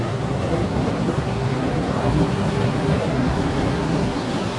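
Pacific surf breaking and washing up a sandy beach: a steady rushing that swells a little in the middle and eases off near the end.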